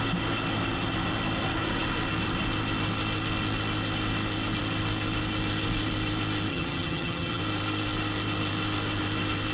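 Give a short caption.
Dafra Super 50cc moped's small engine running steadily at cruising speed, a constant drone that holds one pitch with no revving or gear changes.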